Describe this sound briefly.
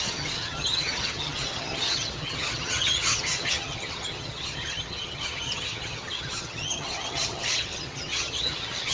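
A chorus of wild birds: many short, high chirps and twitters from several birds, over a steady outdoor hiss.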